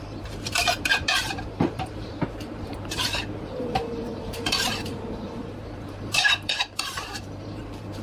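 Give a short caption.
A metal serving spoon clinking and scraping against a metal pot and baking pan as cream sauce is scooped up and spooned over sliced potatoes.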